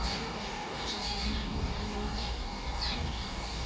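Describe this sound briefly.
Small birds chirping, many short high chirps scattered throughout, over a steady low background rumble.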